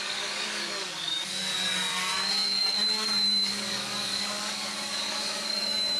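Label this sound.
drone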